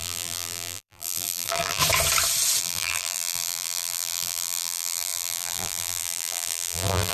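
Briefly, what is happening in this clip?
Butter and seafood sizzling in a nonstick frying pan.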